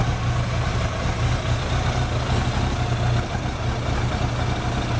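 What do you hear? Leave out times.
Suzuki GSX-R1100's oil-cooled inline-four engine idling steadily at about 1,000 rpm in neutral.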